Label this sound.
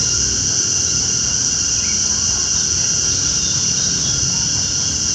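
insects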